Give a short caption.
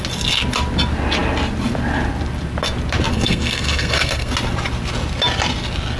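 Masking tape being peeled and unwound off a freshly painted micrometer frame: faint crinkling and tearing with scattered small clicks of handling.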